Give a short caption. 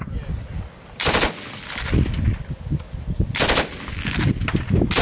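Polish RPD belt-fed light machine gun, chambered in 7.62×39mm, firing four short full-auto bursts.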